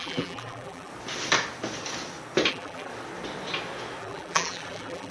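Sharp metallic clicks and clinks of engine parts being handled on a Bedford RL engine during teardown: about five separate knocks, spaced irregularly, each with a brief ring.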